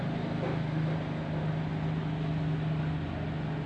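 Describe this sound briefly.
A motorcycle passing on the road.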